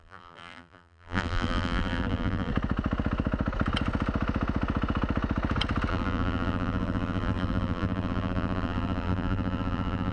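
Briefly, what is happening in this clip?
Dirt bike engine starting.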